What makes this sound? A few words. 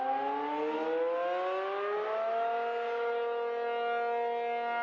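siren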